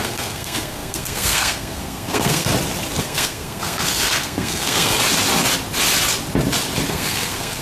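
Plastic cling film crinkling and rustling in irregular bursts as hands wrap it around a folded block of croissant dough on a worktop.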